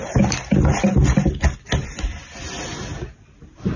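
A deck of oracle cards being handled and shuffled: a run of soft taps and clicks over the first two seconds, then a faint hiss of cards sliding against each other.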